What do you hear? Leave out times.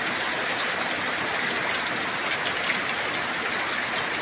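Heavy tropical rain pouring steadily, a dense even hiss that does not let up.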